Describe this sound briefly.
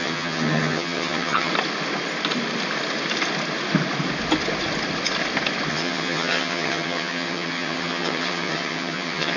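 Creek water running steadily over rocks, with splashes of water poured from a plastic bucket and scattered sharp knocks of the bucket and gravel.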